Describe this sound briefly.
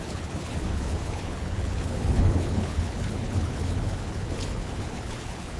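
Steady rain falling, with a low rumble of thunder swelling and fading late on.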